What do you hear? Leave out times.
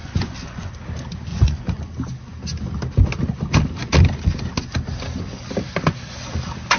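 Plastic drain fittings knocking and clicking as a removable P-trap is pushed into place and its slip joint handled: irregular taps and dull thumps.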